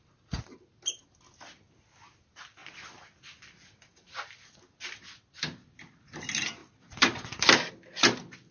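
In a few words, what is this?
lovebird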